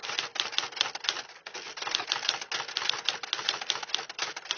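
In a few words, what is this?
typewriter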